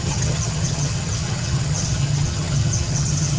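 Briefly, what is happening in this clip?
Outdoor ambience: a steady high buzz with fast pulses and a low rumble underneath.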